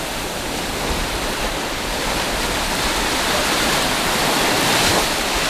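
Small ocean waves breaking and washing up the shore, a steady rushing hiss.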